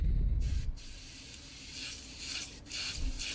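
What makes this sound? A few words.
airbrush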